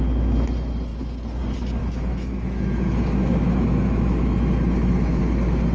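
A heavy engine running steadily with a low drone. It dips in loudness for a couple of seconds, with a few short clicks about one and a half seconds in.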